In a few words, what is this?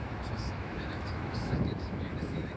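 jet airliner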